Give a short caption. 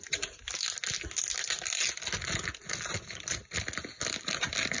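Clear plastic bag around a stack of trading cards crinkling and crackling as hands handle and pull it open, in an irregular run of sharp crackles.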